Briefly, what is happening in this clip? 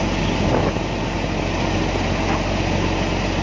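Vehicle ferry's engine running steadily under way, a low even drone.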